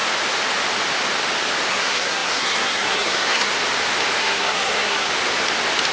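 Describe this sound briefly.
Steady rushing of a stream or waterfall, even and unbroken, with no locomotive engine clearly heard over it.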